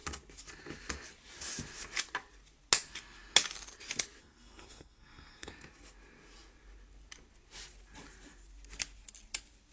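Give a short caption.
Handling of a smartphone and its battery: scattered plastic clicks, scrapes and rustles.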